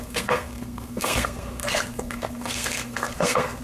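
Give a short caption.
Thick fritter batter of flour, egg and chopped conch being mixed with a spoon in a plastic bowl: irregular wet squelches and clicks of the spoon against the bowl. A steady low hum runs underneath.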